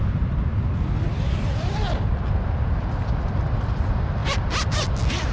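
The door zipper of a Fjällräven Abisko View 2 tent being pulled open, with rustling of the tent fabric and a quick run of sharp zipper strokes about four and a half seconds in. A steady low rumble runs underneath.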